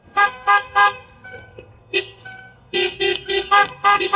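A car horn honked in short blasts by a person pressing the steering-wheel horn pad with his backside: three quick honks, a single softer one, then a rapid run of six.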